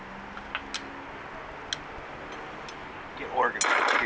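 A few faint clicks, then near the end a short, loud burst of a man's voice.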